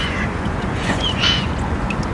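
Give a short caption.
Waterfowl calling.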